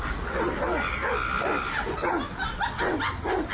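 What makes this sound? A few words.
dog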